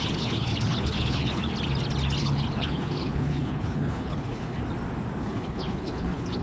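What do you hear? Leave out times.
A flock of Eurasian tree sparrows chirping, many short overlapping calls, over a steady low rumble.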